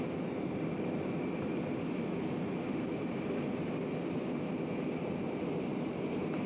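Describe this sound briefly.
Steady cabin noise of a twin-engine jet airliner climbing after take-off: the drone of the engines and airflow heard from inside the cabin, with a faint steady high whine over it.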